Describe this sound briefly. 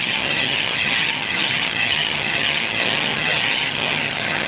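Class 390 Pendolino electric train passing through the station at speed without stopping.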